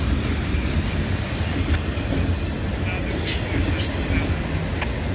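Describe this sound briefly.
Freight cars rolling past close by: a steady low rumble of steel wheels on rail with clickety-clack over the rail joints.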